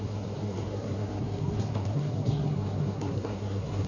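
Steady low hum with a faint hiss, and a few light clicks and scrapes of a fork and spatula as food is moved from a frying pan onto a plate. There is one sharper clink near the end.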